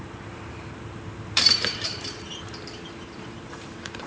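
Disc golf basket chains jingling in a short metallic rattle about one and a half seconds in, followed by a couple of fainter clinks.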